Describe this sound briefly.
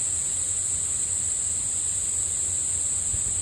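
Steady high-pitched drone of insects calling in the trees.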